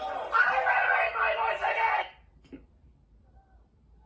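People talking, cut off suddenly a little over halfway through, leaving near silence.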